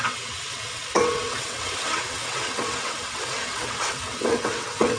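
Onion, ginger-garlic and tomato masala sizzling in oil in a metal pot, with a steady hiss. A slotted metal spatula stirs it and clinks against the pot a few times, loudest about a second in.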